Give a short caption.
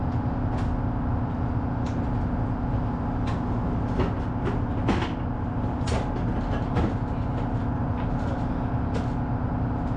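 Trawler's engine running with a steady drone and hum heard inside the wheelhouse, with a dozen or so sharp knocks and clicks from a wooden cabinet and its drawers being lifted and handled.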